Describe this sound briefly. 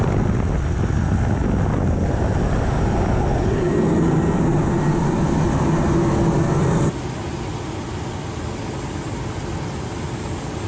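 Steady rotor and engine noise of a rescue helicopter hovering over a ship, heard from its open cabin door.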